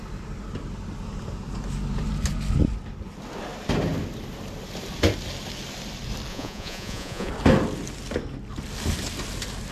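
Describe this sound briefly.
A large flat scrap item with metal trim being dragged and pushed over grass and concrete, with several sharp knocks and scrapes, over a steady low engine idle hum.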